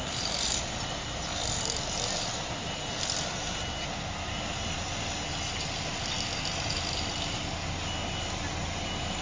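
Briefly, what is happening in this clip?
Diesel construction machinery running with a steady low rumble, with short faint high beeps now and then.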